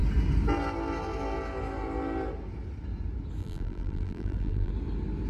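Freight locomotive's air horn sounding one long blast, a steady multi-note chord starting about half a second in and lasting nearly two seconds, over a steady low rumble.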